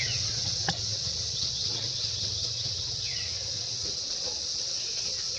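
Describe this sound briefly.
Steady high-pitched drone of an insect chorus.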